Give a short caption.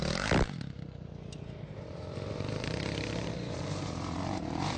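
Quad bike engines revving up and down, rising and falling in pitch throughout, with tyres scraping over gravel.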